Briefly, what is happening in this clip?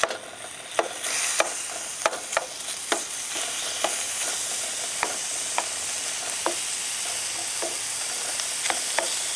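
Hot pan sizzling.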